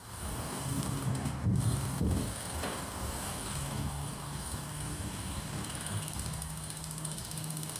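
BMX bike tyres rolling on a plywood ramp floor, with a low steady hum under them. Two loud thumps come about two seconds in, a second apart, and a lighter click follows shortly after.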